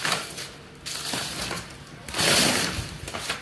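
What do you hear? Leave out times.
Packing paper and a cardboard box rustling and scraping as they are handled, in four short bursts.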